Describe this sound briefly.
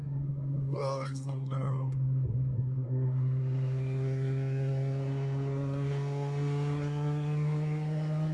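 Nissan 350Z's 3.5-litre V6 droning loudly through the cabin at freeway cruise.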